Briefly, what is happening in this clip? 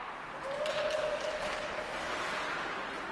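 Ice hockey play on a rink: a steady hiss of skates on the ice, broken by a few sharp knocks of stick and puck against the boards.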